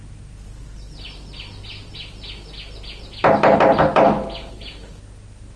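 Bird calls: a rapid series of high chirps, about five a second, with a brief loud burst of four or five harsher calls in the middle.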